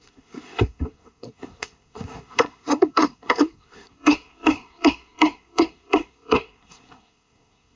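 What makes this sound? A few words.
hand tool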